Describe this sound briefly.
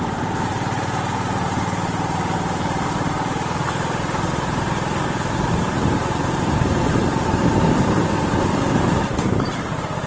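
Engine of a moving vehicle, likely a motorcycle, running steadily along the road, heard from on board with churning low rumble.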